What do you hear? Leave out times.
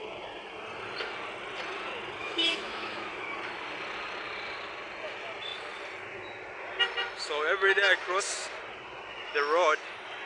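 Steady road traffic noise from passing cars and motorcycles.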